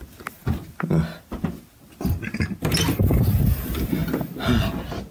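Knocks and rustling from a handheld phone being moved about, with a person's voice murmuring without clear words in the second half.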